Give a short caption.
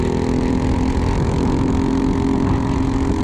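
Racing go-kart engine heard from on board, running hard at speed. Its pitch rises and falls gently as the kart goes through the laps, over a steady rushing noise.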